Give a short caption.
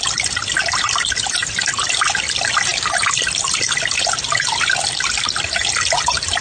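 Small rock waterfall trickling and dripping into a shallow backyard bird pond.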